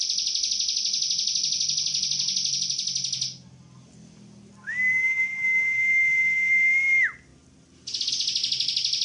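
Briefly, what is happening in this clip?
Prinia (prenjak) singing.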